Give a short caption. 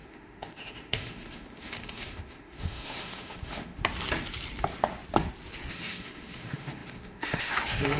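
Cardboard product box and its packaging being handled.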